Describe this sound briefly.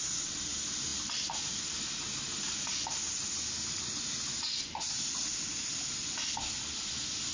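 Automatic spray painting machine's air spray gun hissing steadily as it sprays paint onto cabinet door panels.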